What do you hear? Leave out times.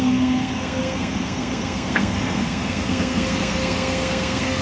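Steady diesel engine noise from heavy earthmoving machinery, a dump truck and a crawler excavator working.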